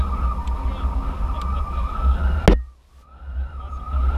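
A vehicle on the move, with a steady whine over a low rumble of wind on the microphone. A bit past halfway there is one sharp knock, then the sound cuts out for a moment and fades back in.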